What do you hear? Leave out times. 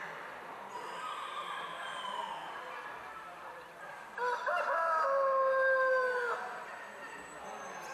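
Roosters crowing.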